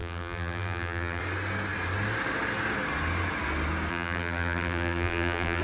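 Nissan Patrol GR 4x4's engine pulling under load as it crawls through deep snow, the revs rising and dropping several times. A faint high whine rises and falls above the engine note.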